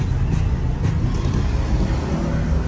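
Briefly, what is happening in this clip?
Steady rumble of street traffic, cars and motorbikes going by, with a few short crackles of plastic carrier bags being handled close by.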